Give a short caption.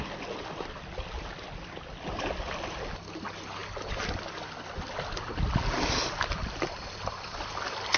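Small sea waves lapping and sloshing against shoreline rocks.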